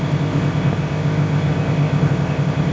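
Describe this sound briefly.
Motorboat engine running steadily under way, heard from on board: an even, unchanging low drone with no change in speed.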